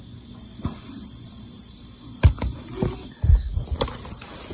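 Steady chorus of crickets chirping. Near the middle, a few short low knocks and bumps of the phone being handled.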